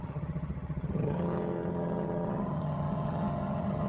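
Yamaha YZF-R125's single-cylinder engine with a low, pulsing note. About a second in it rises in pitch as the bike accelerates, then holds a steady higher note.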